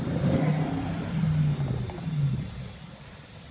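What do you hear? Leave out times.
Bentley Continental GT accelerating past.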